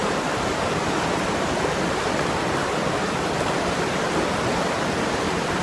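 McCloud River white-water rapids rushing over rocks: a steady, unbroken rush of water.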